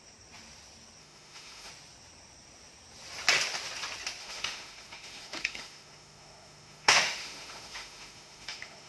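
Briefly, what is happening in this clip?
Dry bamboo poles cracking and knocking together as a man hauls on them in a bamboo clump.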